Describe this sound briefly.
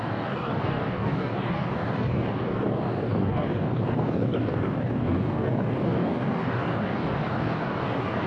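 Steady rushing noise of strong wind and rough sea, swelling and easing slowly, with no engine tone or voice in it.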